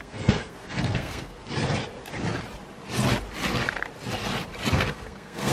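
Hiking boots shuffling step by step over an icy wooden boardwalk on a steep slope, a scuff about every half second.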